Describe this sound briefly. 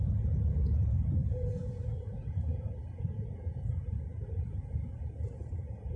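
Cabin noise inside an easyJet Airbus A320-family airliner on descent: a loud, steady low rumble of engines and airflow.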